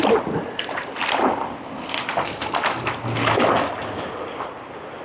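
A hooked trout splashing at the surface of a shallow creek as it is played in, a series of irregular splashes.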